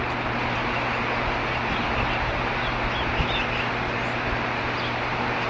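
Steady rumble and hiss of a passing freight train, with a few faint, short, high chirps from an osprey between about one and a half and four and a half seconds in.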